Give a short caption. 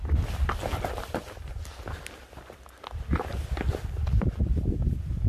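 Footsteps on loose stony gravel and limestone rock, shoes crunching and scraping in an uneven walking rhythm.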